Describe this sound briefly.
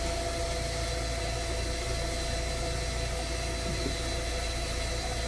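Yokkaichi Asunarou Railway 260 series electric train standing at a station, its onboard equipment humming steadily: two steady mid-pitched tones over a low drone.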